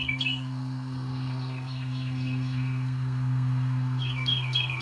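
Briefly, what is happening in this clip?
Songbirds singing.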